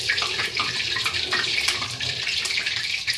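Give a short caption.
Kitchen tap running steadily into the sink, with dishes and utensils clinking now and then.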